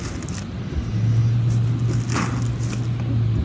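A block of clay pressed down against a tabletop while being wedged, giving two soft thuds about two and a half seconds apart. A low steady hum runs under it from about half a second in until just before the end.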